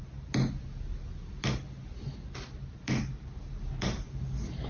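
Sharp clicks of the push buttons on an LED fan prop's controller board being pressed to change light patterns. There are about four clear clicks roughly a second apart, with a few fainter ones between.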